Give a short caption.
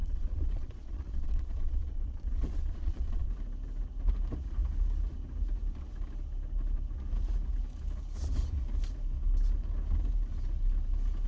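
Jeep driving off-road: a steady low engine and road rumble, with a few sharp knocks.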